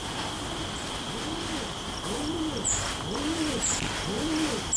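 Dove cooing: a steady run of low, arched coo notes, one about every two-thirds of a second, starting about one and a half seconds in. A few faint high bird chirps and a couple of light knocks come through as well.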